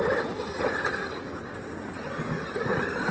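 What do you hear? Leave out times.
Two RC monster trucks racing over dirt: a high whine from their motors and drivetrains, rising in pitch as they speed up, with a few short knocks as they hit and land off the jumps.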